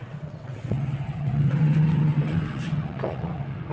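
A low engine hum that swells about two seconds in and then eases off, with a couple of light knocks.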